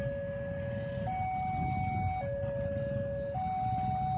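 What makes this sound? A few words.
level crossing alarm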